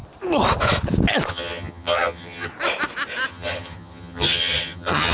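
Several short bursts of a person's voice, not words, the longest about half a second in.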